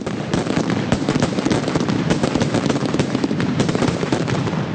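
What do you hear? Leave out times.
Fireworks going off: a dense, continuous crackling and popping of many bursts overlapping.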